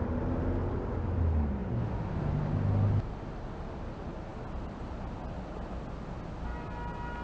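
Street traffic with a motor vehicle passing, cut off suddenly about three seconds in by the steady rush of river water pouring over a weir. Near the end a horn sounds for about two seconds over the water.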